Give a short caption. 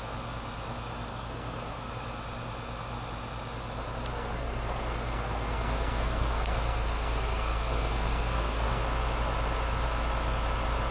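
2004 Goodman 3.5-ton heat pump outdoor unit running in heating mode.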